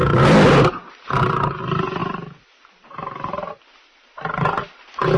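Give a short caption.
Male lion roaring: five calls in a row, the first the loudest.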